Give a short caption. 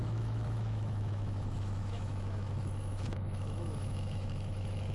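Light aircraft's piston engine and propeller heard from inside the cabin while taxiing on grass.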